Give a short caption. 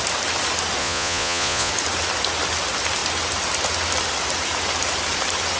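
Heavy rain falling steadily on window glass: an even hiss with scattered sharp ticks of single drops striking.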